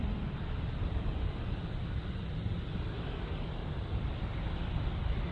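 Boeing 777-300ER's GE90 jet engines: a steady, deep rumble as the airliner rolls along the runway, easing off a little in level.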